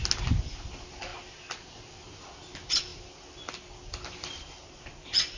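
Red-winged parrot giving two short, sharp high calls, about two and a half seconds in and again near the end, with faint clicks between. A brief low rumble comes near the start.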